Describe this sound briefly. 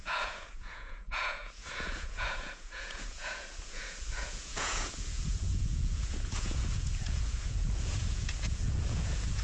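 Skiing downhill through powder: skis hissing over the snow while a loud low rumble of wind buffets the microphone at speed.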